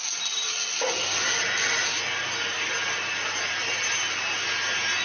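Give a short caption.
Manual metal lathe running, with a steady scraping, hissing noise of cutting.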